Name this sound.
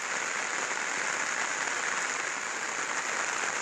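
rain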